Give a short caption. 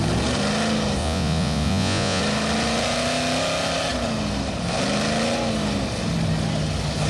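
Engine of a big-tyred mud-bogging vehicle driving through a mud pit, its tyres churning mud.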